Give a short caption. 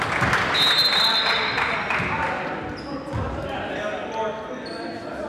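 Basketball game in a gym: the ball bouncing on the court again and again, amid players' and spectators' voices and shouts echoing in the hall.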